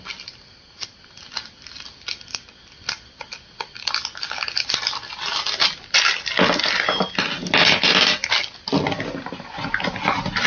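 Clear plastic packet of heatsinks crinkling as it is handled: scattered small clicks at first, then denser rustling from about three and a half seconds in.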